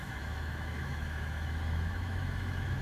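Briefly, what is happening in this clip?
Engine and road noise of a moving car, heard from inside the cabin: a steady low rumble whose pitch shifts up and down as the car slows and speeds up.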